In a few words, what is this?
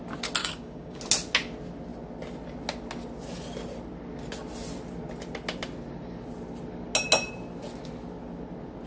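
measuring spoon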